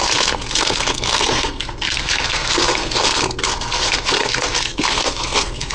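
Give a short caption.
Plastic bag crinkling and rustling in irregular crackles as it is handled close to the microphone.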